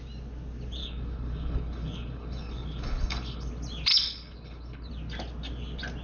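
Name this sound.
woodpecker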